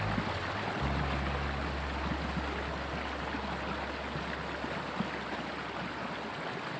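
Spring-fed stream water rushing over rocks and spilling down a small waterfall, a steady loud rush. A low rumble underneath fades out near the end.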